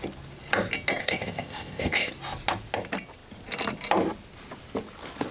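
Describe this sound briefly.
Irregular metallic clicking and clinking from a small windshield wiper arm puller being turned with a hand wrench to press the wiper arm off its spindle.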